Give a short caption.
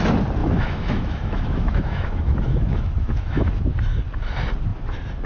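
Wind buffeting the microphone of a camera carried on a run: a steady, loud low rumble with the runner's footfalls ticking through it.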